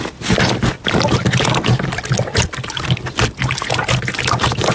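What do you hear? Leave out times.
Slime being squeezed and pressed by hand, giving fast, irregular sticky clicks and crackles as it squishes and its air pockets pop.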